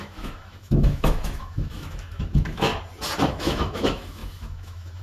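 Carpet power stretcher being handled and repositioned on carpet against a wall: a thud about half a second in, then scattered light knocks and rustling as the carpet edge is worked by hand.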